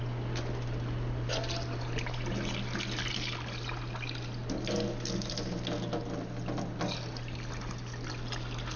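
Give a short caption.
Rice being washed in a glass measuring cup at a kitchen sink: cloudy rinse water is poured off and swished, with small splashes and clinks.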